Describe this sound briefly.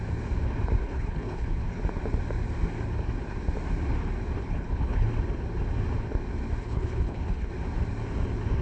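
Triple-diesel jet boat running steadily under way: a constant engine drone with rushing water and wind on the microphone.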